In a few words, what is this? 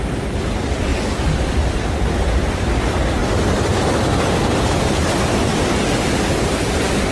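ocean waves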